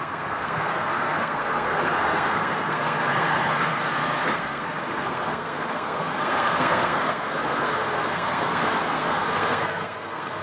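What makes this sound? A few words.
car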